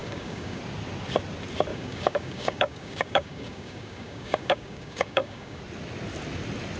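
Knife chopping through a red onion onto a wooden cutting board: about a dozen sharp taps in two quick runs, over a steady hiss.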